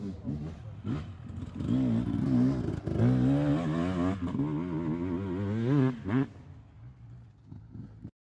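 Enduro dirt bike engine passing close on a muddy track, the throttle opened and closed again and again so the pitch rises and falls. It is loudest from about one and a half to six and a half seconds in, then fades, and the sound cuts off abruptly near the end.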